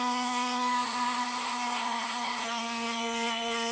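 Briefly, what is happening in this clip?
Corded electric sander running steadily as it sands a fiberglass- and epoxy-coated wooden canoe paddle, its motor pitch shifting slightly a few times as it is worked along the wood.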